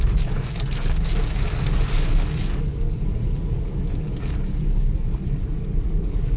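Inside a moving car on a wet road: a steady low rumble of tyres and engine, with rain ticking on the windscreen and roof that thins out about two and a half seconds in.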